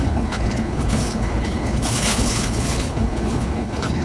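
Fabric rustling in a few soft swishes as a dark clothing item is handled and held up, over a steady low background hum.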